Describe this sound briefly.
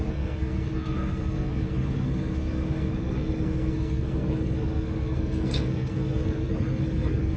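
Motorboat engine running steadily, a low even hum heard from on board.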